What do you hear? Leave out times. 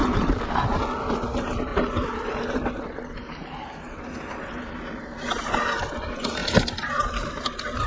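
Mountain bike rolling over a rocky dirt trail: tyres crunching and the bike rattling.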